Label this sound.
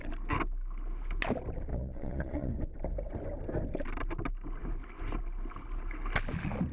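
kayak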